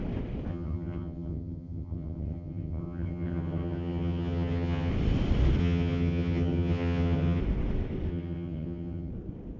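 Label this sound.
wind noise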